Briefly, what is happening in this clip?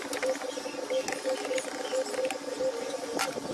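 Hand screwdriver turning screws into a wooden speaker baffle: scattered small clicks and scrapes.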